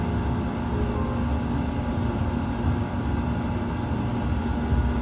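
Running noise of an E257 series electric train heard from inside the cab as it moves at low speed: a steady low rumble with a constant hum.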